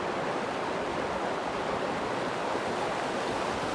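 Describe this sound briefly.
Glacial meltwater stream rushing over a stony bed, a steady hiss of water.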